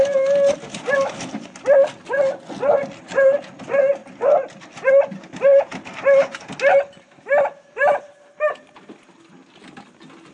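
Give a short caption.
A deer hound barking at the dog box as the hounds are let out: a longer drawn-out bay.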